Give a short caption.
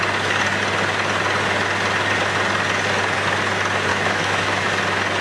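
Truck-mounted borewell drilling rig running steadily while drilling, a deep engine hum under a loud rushing hiss as water and rock cuttings are blown up out of the bore.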